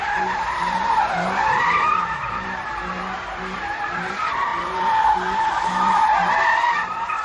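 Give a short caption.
Car spinning donuts.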